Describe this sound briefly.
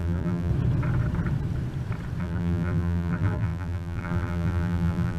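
Wind buffeting the microphone as a steady low rumble, with a few faint short clicks scattered through it.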